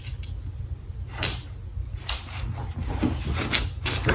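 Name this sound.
pouch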